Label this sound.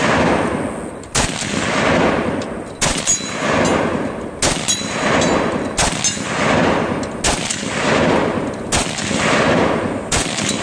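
rifle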